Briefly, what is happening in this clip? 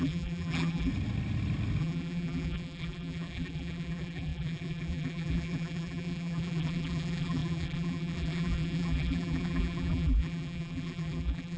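Several motorcycle engines running steadily at low speed in a slow-moving column, heard close from a helmet camera on a moving motorcycle; a low, even drone with a few faint ticks.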